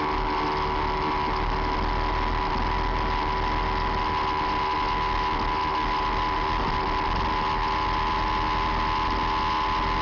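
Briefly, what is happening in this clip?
Peugeot Jetforce Compressor scooter's supercharged engine running steadily at speed under load.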